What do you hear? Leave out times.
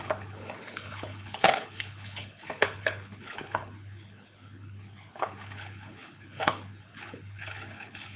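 Handling sounds as set chocolate sweets are pushed out of a flexible silicone mold: soft rubbery rustling and scattered light clicks and taps. A steady low hum runs underneath.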